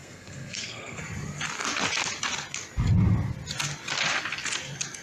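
Pages of a thick National Electrical Code book being turned by hand: paper rustling and pages flicking and slapping down. There is a short, loud, low thump about three seconds in.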